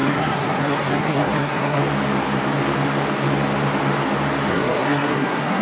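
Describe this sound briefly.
Large wire-caged floor fan running steadily: an even rush of air with a low hum under it.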